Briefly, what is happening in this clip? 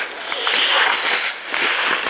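Dense rustling crackle with many sharp little clicks, the sound of something being handled close by.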